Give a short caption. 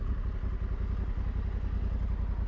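Honda CRF1100L Africa Twin's parallel-twin engine running under way on the ride.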